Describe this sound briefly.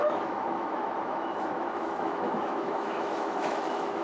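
Cabin running noise of a JR East E233-1000 series electric train, heard inside motor car MoHa E233-1005.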